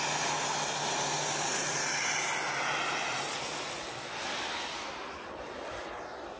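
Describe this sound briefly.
A Freewing Yak-130 RC jet model's engine running at high power through its takeoff roll: a loud, rushing blast with a high whine.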